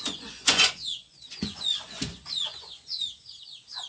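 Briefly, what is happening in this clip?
A woven bamboo wall panel knocked and pushed into its wooden frame by hand: scattered sharp knocks and rattles.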